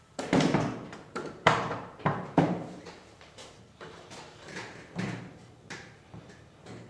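Cast-iron treadle stand of a Singer sewing machine being set down and fitted onto its wooden cabinet: a run of clunks and knocks of iron on wood, the loudest about one and a half seconds in, then lighter knocks as it is shifted into place.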